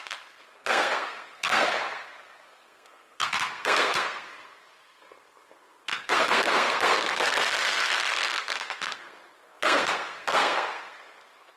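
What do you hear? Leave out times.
Aerial fireworks shells going off one after another, each sharp bang trailing away.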